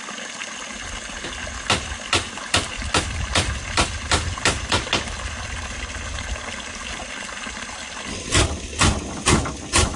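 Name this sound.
tool strikes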